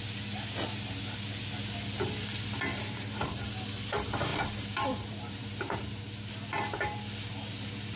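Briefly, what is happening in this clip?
Squirrel meat and shallots sizzling in a nonstick square frying pan while a wooden spoon stirs them, knocking and scraping against the pan at irregular moments. A steady low hum runs underneath.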